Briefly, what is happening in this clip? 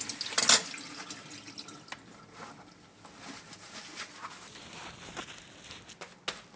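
Kitchen tap running over raw chicken breasts in a stainless steel sink.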